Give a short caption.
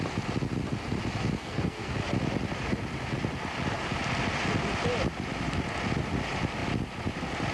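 A low, rough rumble of wind buffeting the microphone.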